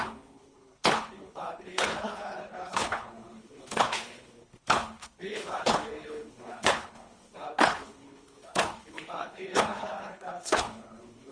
Mapia- Amazonas, Brazilië - batisao: hammering the vine
batisao: hammering the vine
Região Norte, Brasil, 9 July 1996, 08:04